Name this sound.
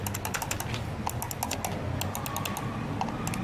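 computer mouse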